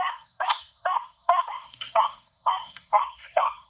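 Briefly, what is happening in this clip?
White-breasted waterhen (ruak-ruak) call played back through a small horn loudspeaker as a trapping lure.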